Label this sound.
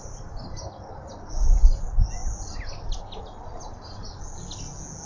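birds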